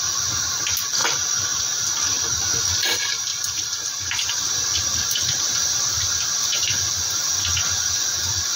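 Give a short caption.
Fish pieces frying in hot oil with a faint, steady sizzle. A few sharp clicks come as a wooden spatula and a slotted turner knock against the pot while the pieces are turned and lifted out.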